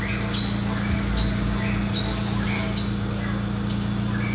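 A bird chirping repeatedly, a short rising chirp about every three-quarters of a second, over a steady low hum.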